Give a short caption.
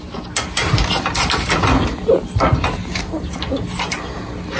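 Light, irregular clicks and rattles of a wire pet cage as kittens bat at a wand toy poked through its bars, the toy's stick tapping against the wire.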